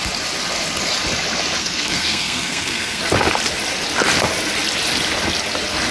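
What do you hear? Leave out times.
Steady trickle of water running into an outdoor fish pond.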